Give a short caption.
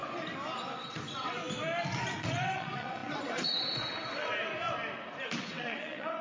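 Basketball bouncing on a hardwood gym floor during play, among shouting voices of players and spectators that ring in the large hall.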